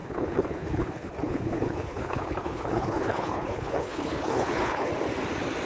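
Wind buffeting the microphone outdoors: a steady, uneven low rush with no voices.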